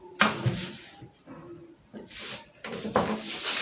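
A clear plastic pattern-drafting curve ruler being moved and laid on pattern paper: a few short bursts of rustling and scraping, with a longer one near the end.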